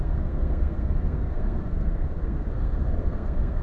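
Steady rumble of a moving car, with road and engine noise heard from inside the cabin.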